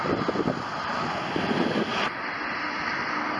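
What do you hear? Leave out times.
Jet airliner engines at close range.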